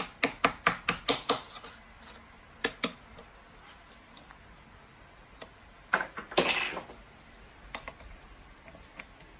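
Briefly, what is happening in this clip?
A mallet tapping the handle of a flathead screwdriver wedged under the headset ring of an e-scooter stem, driving it in to pry the headset loose: single taps.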